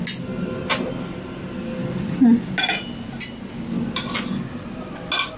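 Metal spoon and fork clinking and scraping against ceramic plates during a meal: several short, sharp clinks spaced irregularly over a quiet background.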